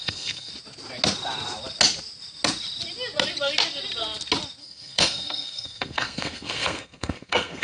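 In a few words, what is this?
knife chopping wood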